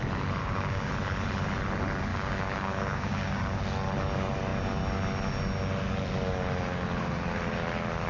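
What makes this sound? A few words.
jet engine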